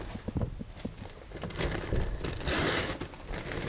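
Newspaper being handled and crumpled, a rustling with small crackles that is loudest in a short burst about two and a half seconds in.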